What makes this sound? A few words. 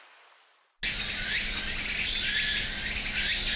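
insects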